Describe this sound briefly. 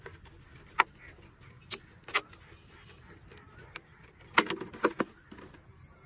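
Thin clear plastic jar crinkling and crackling as it is cut open with a knife and bent by hand.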